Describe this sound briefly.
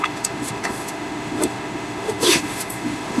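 Cardboard box being opened by hand: faint scattered scrapes and taps as the seal sticker is peeled and the lid worked loose, with a few sharper scrapes.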